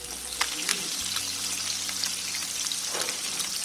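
Crappie fillets and small nugget pieces frying in hot oil in a pan: a steady sizzle with scattered sharp pops.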